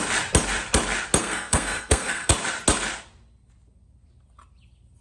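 Hammer peening a new copper-cookware rivet against a steel stake to set it and fix the brass handle to a small copper pot. About eight quick, even blows come at roughly two and a half a second, and they stop about three seconds in.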